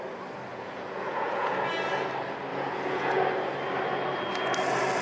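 Formation of KAI KT-1B Wong Bee turboprop trainer aircraft flying overhead, a steady engine drone that grows louder from about a second in.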